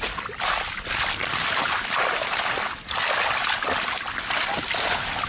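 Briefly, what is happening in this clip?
Shallow muddy water splashing and sloshing as hands dig and churn through it, in a quick, irregular run of splashes.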